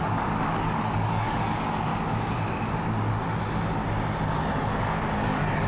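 De Havilland Canada DHC-8 Dash 8's twin Pratt & Whitney Canada PW100-series turboprops running steadily as the aircraft taxis: a low propeller hum under a constant turbine hiss.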